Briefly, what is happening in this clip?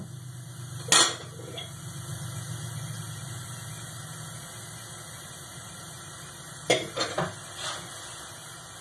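Kitchen clatter: a metal fork and a batter bowl clinking and knocking against a saucepan of hot frying oil.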